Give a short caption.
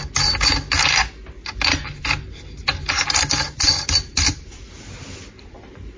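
Metallic ratcheting clicks from the toothed BoreLock collar of an ASE Utra muzzle brake as it is twisted by hand on a rifle barrel's threads.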